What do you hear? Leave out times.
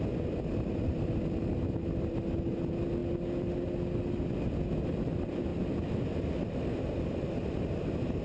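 Honda CBR1000RR sportbike's inline-four engine cruising steadily, heard on board the bike, its note drifting slowly up and down with the throttle. A heavy, steady rush of wind and road noise lies over it.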